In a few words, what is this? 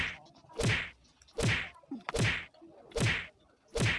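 whack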